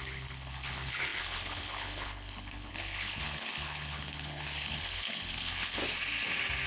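Beef pieces sizzling in hot oil in a stainless steel pot as they are seared. The sizzle swells a few times as more pieces are laid in with tongs.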